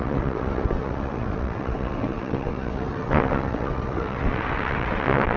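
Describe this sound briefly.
Fireworks display: a steady rumble of many explosions.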